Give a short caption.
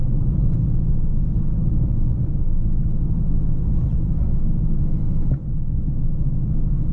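Road noise inside a moving vehicle's cabin on a highway: low, steady engine and tyre noise.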